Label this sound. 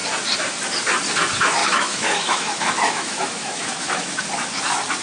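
dog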